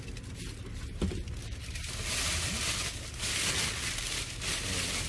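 Thin white plastic carrier bag rustling and crinkling as it is handled close up, loudest through the middle of the stretch.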